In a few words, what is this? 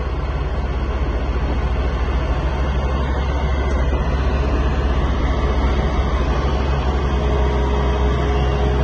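excavator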